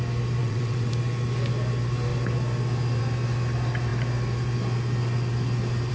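Steady low mechanical hum of running machinery, unchanging throughout, with a few faint light clicks.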